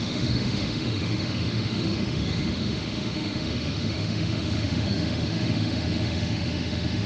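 Steady low mechanical drone of a running injection moulding machine and factory machinery, with a thin steady high whine above it.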